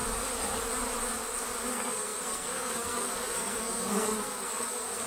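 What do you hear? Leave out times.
A honey bee swarm hanging in a cluster, thousands of bees making a steady, even buzzing hum.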